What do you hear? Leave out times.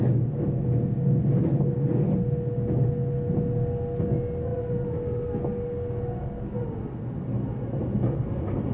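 Cabin noise inside a motor car of an E353-series electric limited express running at speed: a steady low rumble of wheels on rail and running gear.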